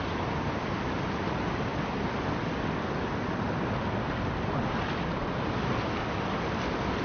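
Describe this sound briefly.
Fast mountain stream rushing and splashing over boulders close by, a loud, steady roar of water.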